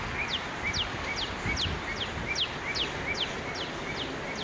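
A small bird calling over and over, a little over twice a second, each note a quick high whistle sliding steeply downward. A steady low rumble runs underneath.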